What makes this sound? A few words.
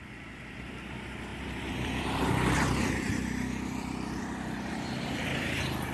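auto-rickshaw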